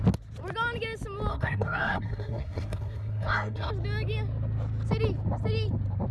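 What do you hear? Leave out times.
Indistinct voices talking over a steady low hum, with scattered knocks and taps.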